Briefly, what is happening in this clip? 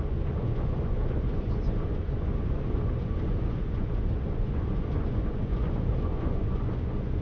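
Steady low road and engine rumble inside a truck cab cruising at motorway speed, with a faint steady whine above it.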